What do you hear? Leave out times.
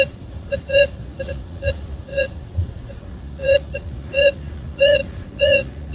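Minelab Gold Monster gold detector beeping.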